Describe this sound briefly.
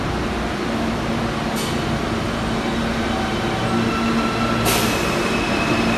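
New York City subway train running past a station platform.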